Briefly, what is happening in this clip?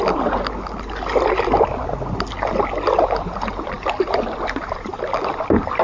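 Canoe paddle strokes in calm river water: the blade dipping and pulling in an uneven rhythm, with splashes and drips, and a few sharp knocks along the way.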